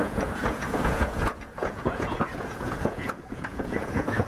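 Alpine-slide sled running fast down a metal chute, a continuous rumbling clatter of rapid knocks and rattles, dipping briefly twice.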